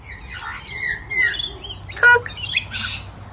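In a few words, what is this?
birds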